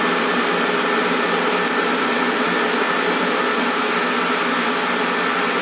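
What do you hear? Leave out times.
Cooling fans of a CoinTerra TerraMiner IV Bitcoin ASIC miner running under mining load.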